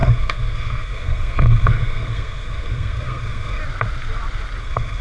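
Riding a mountain bike over a gravel track, heard through a helmet camera: a steady low rumble of wind and tyres, with about six sharp clicks and knocks scattered through it.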